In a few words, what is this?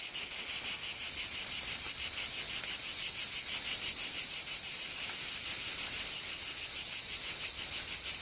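insects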